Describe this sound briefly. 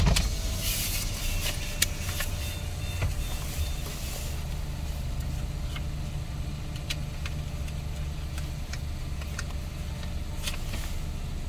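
Car engine idling, heard from inside the cabin as a steady low hum.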